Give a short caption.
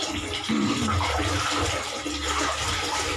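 Water sloshing and splashing in a plastic basin as clothes are hand-washed: swished, squeezed and wrung out, with irregular splashes and drips.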